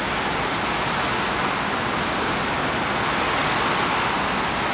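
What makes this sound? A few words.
bow wave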